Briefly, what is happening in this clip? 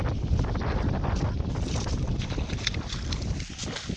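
Wind buffeting the microphone as a low steady rumble, with footsteps crunching in snow as short irregular clicks.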